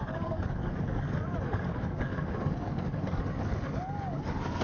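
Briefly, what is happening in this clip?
Steel roller coaster train running along the track at speed, a steady loud rumble with wind rushing past, and riders' shouts and whoops over it.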